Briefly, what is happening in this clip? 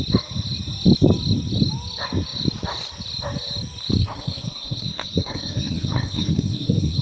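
Insects chirping in a steady, evenly pulsing high trill, over irregular low rumbling and knocks.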